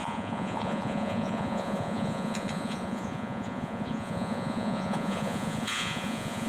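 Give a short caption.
Steel combination wrench clinking against a tractor's front-wheel nuts and rim as the nuts are worked by hand.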